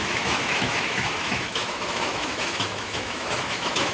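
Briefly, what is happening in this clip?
Rain falling steadily: a dense patter of drops with scattered louder drips.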